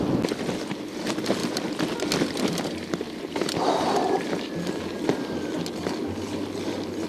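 1991 Scott Montana mountain bike being ridden: a steady rushing road noise with many small clicks and rattles from the bike.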